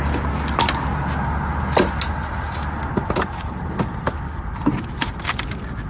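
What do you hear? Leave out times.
Split firewood pieces knocking against each other as they are stacked by hand into a wooden bundling frame.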